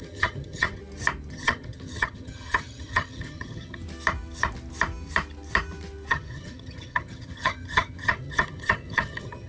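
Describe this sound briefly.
Kitchen knife chopping chayote on a wooden cutting board.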